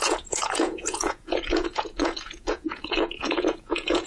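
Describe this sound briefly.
A person chewing and biting food close to the microphone: a quick, irregular run of small crunches and wet mouth clicks.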